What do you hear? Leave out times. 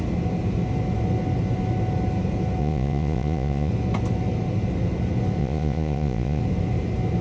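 Cabin noise of a Boeing 777-300ER in its climb after takeoff, heard inside the cabin beside the wing: its GE90 turbofan engines give a steady, loud rumble with faint whining tones above it.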